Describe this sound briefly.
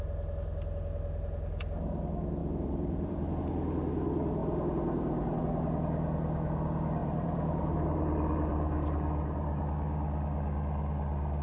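Shelby GT350's 5.2-litre flat-plane-crank V8 idling steadily, with no revving.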